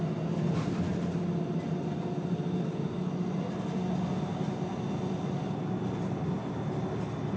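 Scania DSC1171 11-litre six-cylinder turbo diesel of a Scania L113CRL bus with ZF five-speed gearbox, running steadily with a low, even drone. A brief click a little over half a second in.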